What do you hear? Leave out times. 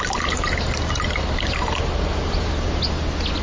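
Tea poured from a porcelain teapot into a small porcelain cup.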